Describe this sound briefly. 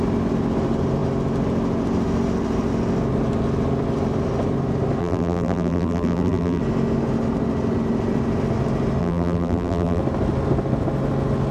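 Helicopter engine and rotor noise inside the cabin: a loud, steady drone with a few held tones, as the helicopter comes in to land.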